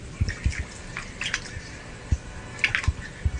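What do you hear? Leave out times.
Small, irregular splashes and drips of shallow water in a glass dish as two bearded dragons shift and paddle in it, with a few soft low knocks.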